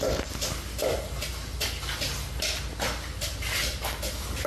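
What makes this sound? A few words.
knocks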